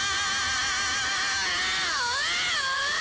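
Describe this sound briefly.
Peacock-call horn sample, very loud.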